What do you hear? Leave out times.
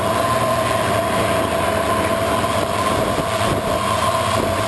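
Electric motors and propellers of an FPV multicopter heard from its onboard camera in flight: a steady, loud whine with a constant rushing noise beneath it.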